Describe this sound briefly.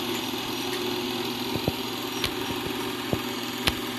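8 mm film projector running: a steady motor hum with a few faint clicks scattered through it.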